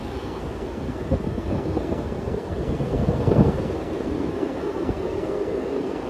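Belgian MS96 (AM96) electric multiple unit pulling out and rolling past at low speed: a steady running rumble with a hum, broken by several sharp clicks, the loudest about three and a half seconds in.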